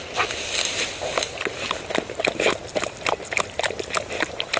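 Tall dry grass crackling and rustling underfoot: a quick, irregular run of short crunches as feet push through the stalks.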